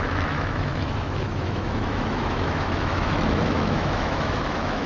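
Delta II rocket climbing away after liftoff, its first-stage main engine and six ground-lit solid rocket motors firing: a loud, steady, deep rumble.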